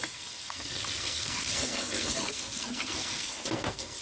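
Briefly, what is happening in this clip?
Tap water running into a stainless steel sink as oysters are rinsed in a mesh strainer, with a few knocks of the strainer against the bowl.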